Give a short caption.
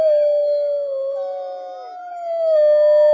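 Wolves howling together: long, held howls that slide slowly down in pitch.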